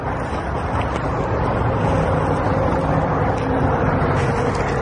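Highway traffic: a vehicle going by with steady tyre noise and a faint engine tone that slowly falls in pitch, with the light crunch of footsteps in dry leaves.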